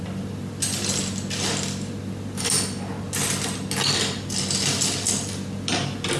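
Loose plastic Lego pieces clattering and clicking against each other and the wooden tabletop as a hand sifts through them. The rattles come in several short, irregular bursts, with one sharp click about two and a half seconds in.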